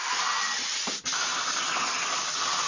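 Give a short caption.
Plasma torch on a Torchmate CNC plasma table cutting steel plate: a steady hiss of the arc and its air stream.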